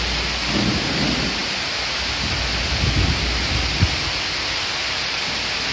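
Steady background noise of a machine shop: an even hiss with a low rumble that fades about three and a half seconds in, and one sharp knock near then.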